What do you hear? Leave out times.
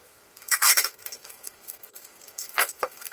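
Cardboard box and brown packing tape being handled: tape peeled off, with cardboard rustling, scraping and knocking. The clicks and scrapes come irregularly, with a few louder knocks and short pauses.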